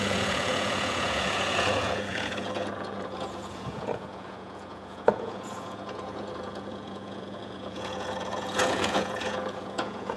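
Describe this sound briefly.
Bench drill press running with a steady motor hum while its bit bores 20 mm holes through a sapele board. The cutting grows louder in bouts.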